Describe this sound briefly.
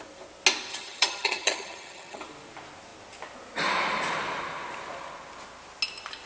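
Scattered metallic clicks, taps and knocks from hand-adjusting a 7-inch metal-cutting band saw's bolts and vise.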